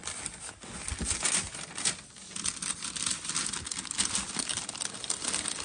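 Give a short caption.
Tissue paper and plastic packaging crinkling and rustling as it is unwrapped by hand.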